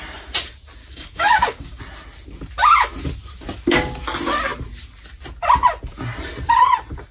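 Short, high-pitched animal calls, about five in a row, with no words. A sharp metal clink comes under half a second in, and the loudest one about three and a half seconds in, from hand tools on the oil-line fittings in the vise.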